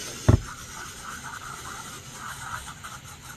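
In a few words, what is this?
paintbrush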